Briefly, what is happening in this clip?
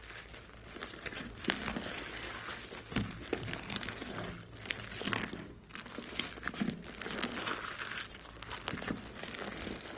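Foamy slime being kneaded, stretched and squeezed by hand in a glass bowl, making a continuous fine, wet crackling.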